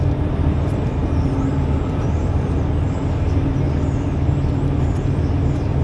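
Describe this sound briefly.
Steady low drone of the Great Lakes freighter H. Lee White's diesel engines as the ship passes, with faint short high chirps over it.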